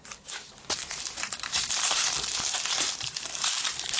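Foil wrapper of a Magic: The Gathering booster pack crinkling loudly as hands work it open, starting about a second in after a few light clicks.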